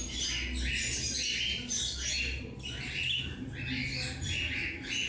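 Female budgerigar chattering: a steady run of short, scratchy chirps, about two to three a second.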